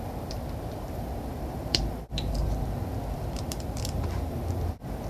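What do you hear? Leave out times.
Small Bandai HG Gunpla plastic model kit parts clicking and snapping as they are fitted together by hand: scattered sharp clicks over a steady low hiss.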